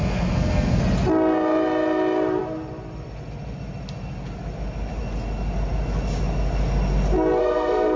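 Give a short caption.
Multi-note air horn of a CSX GE ES44DC diesel locomotive at the head of a freight train, sounding three blasts.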